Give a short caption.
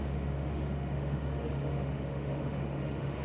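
Perkins diesel engine of a 1999 Kramer 808 wheeled excavator running as the machine drives, a steady low drone.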